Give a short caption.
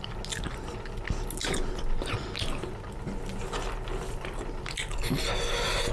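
Close-up wet eating sounds: chewing and sharp lip smacks while a chicken drumstick is sucked and eaten by hand.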